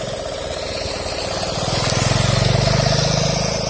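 Kite sendaren, a plastic-film (mika) ribbon hummer on a bow, droning in the wind with a fast pulsing buzz, swelling louder about two seconds in and easing off near the end. The ribbon is folded over yet still sounds fine.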